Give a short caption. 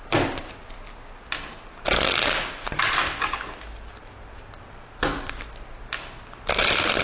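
A deck of tarot cards being shuffled by hand.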